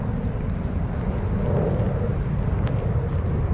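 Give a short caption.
Outdoor ambience: a steady low rumble of wind on the microphone over a distant hum of city traffic.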